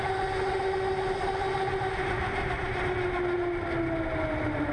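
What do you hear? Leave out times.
Go-kart motor heard from onboard, running continuously with a whine whose pitch rises and falls as the kart speeds up down the straights and slows into corners, over steady rumble and road noise.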